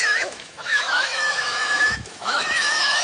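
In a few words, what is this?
hog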